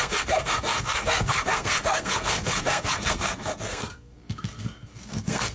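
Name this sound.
hand saw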